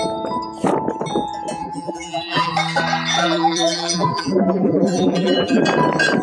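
Cowbells on grazing livestock clanking irregularly, several bells at different pitches ringing over one another. There is a stretch of rustling noise partway through.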